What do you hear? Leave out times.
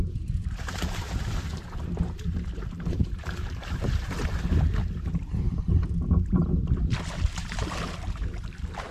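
Outdoor rumble on an open bass boat: water and wind against the hull and microphone while a hooked bass is fought.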